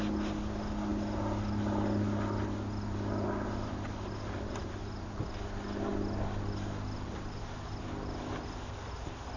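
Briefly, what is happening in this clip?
A cloth towel rubbing and wiping across an ATV's plastic body panels as a spray coating is buffed on. Under it run a steady low motor hum and crickets chirping in an even rhythm.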